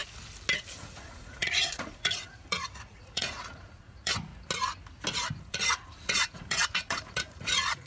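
Metal ladle scraping and knocking against a wok over and over as fried ingredients are pushed out into a pot. The strokes are short and irregular and come faster in the second half.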